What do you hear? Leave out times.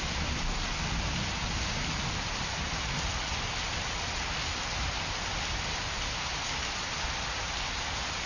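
Steady rain falling on leaves and other surfaces, an even hiss of drops.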